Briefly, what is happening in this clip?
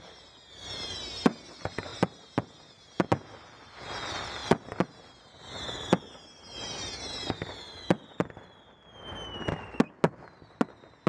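Fireworks display: a steady run of sharp bangs from bursting shells, and at several points clusters of high whistles sliding down in pitch.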